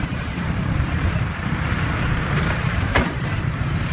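Clay bricks handled and set by hand, with one sharp knock of brick on brick about three seconds in, over a steady background rumble and hiss.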